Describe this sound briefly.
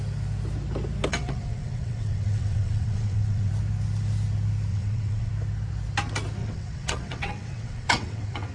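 Sharp metal clanks and clinks of steel hitch parts being handled on a compact tractor's three-point hitch while a box blade is hooked up.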